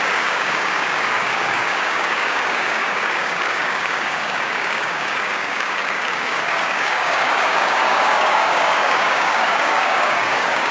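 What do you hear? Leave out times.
Theatre audience applauding steadily.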